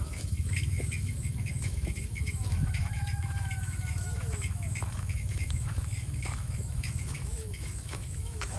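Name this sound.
rooster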